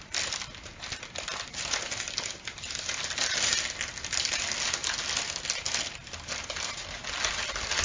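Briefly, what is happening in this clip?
Small plastic bags of diamond-painting drills crinkling and rustling as they are handled.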